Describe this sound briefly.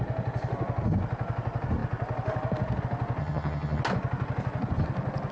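Yamaha motorcycle engine idling with a steady, even pulsing beat.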